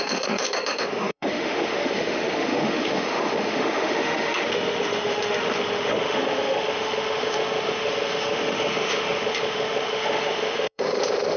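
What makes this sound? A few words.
ratchet wrench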